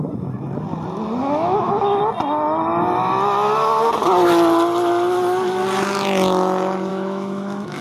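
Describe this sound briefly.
Porsche 911 rally car's flat-six accelerating hard, its pitch climbing through a gear change.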